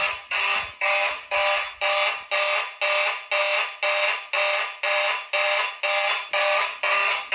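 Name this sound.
fire alarm horn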